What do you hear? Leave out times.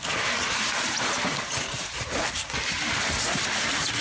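Cardboard box flaps and foam padding being handled around a packed barber chair: irregular rubbing, scraping and rustling.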